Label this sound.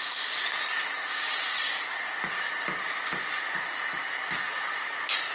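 knife scraping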